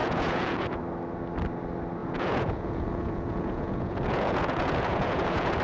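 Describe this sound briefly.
Strong wind buffeting the microphone on an open boat.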